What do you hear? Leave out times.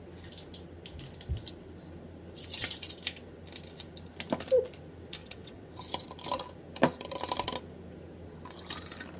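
Water poured from a plastic bottle into a glass with ice.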